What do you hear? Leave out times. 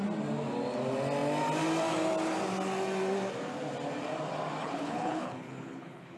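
Historic GT race cars accelerating past on the circuit, their engine notes rising in pitch and overlapping.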